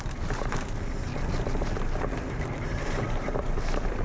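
Wind rushing over the camera microphone of a mountain bike descending a dirt trail at speed, with tyres rolling over dirt and rocks and frequent short rattles and knocks from the bike.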